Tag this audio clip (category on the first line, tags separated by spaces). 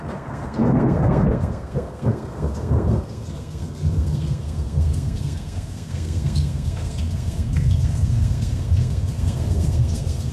Sound effects > Natural elements and explosions
bolt lightning lightning-bolt rain rainstorm storm thunder thunderstorm weather